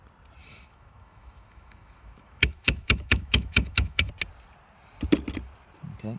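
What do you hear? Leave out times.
Light hammer taps on a small pin used as a punch, driving the lock cylinder's retaining pin out of a VW T4 door handle.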